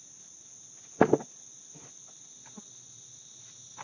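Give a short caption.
Heavy ulin ironwood planks knocking against each other as they are lifted and stacked.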